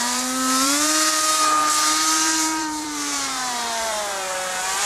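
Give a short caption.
Electric motor and propeller of a radio-controlled paramotor, a buzzing whine whose pitch sags and climbs again several times as the throttle changes.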